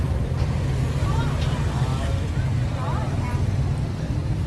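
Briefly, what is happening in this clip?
Busy street-market ambience: scattered voices of people talking nearby over a steady low rumble of road traffic.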